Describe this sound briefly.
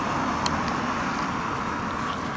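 A motor vehicle driving past on the street.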